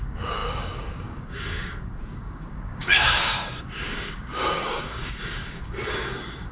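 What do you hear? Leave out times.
A man panting hard, winded after a set of kettlebell swings.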